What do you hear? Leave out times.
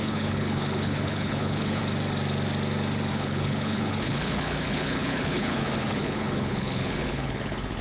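Single-cylinder 8 hp Briggs & Stratton engine of a 1979 Toro 826 snowblower running steadily.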